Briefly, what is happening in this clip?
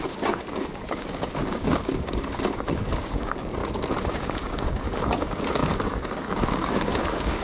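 Mountain bike rolling down a rough, rocky trail: tyres crunching over stones and the bike rattling, a dense irregular string of knocks over a steady low rumble.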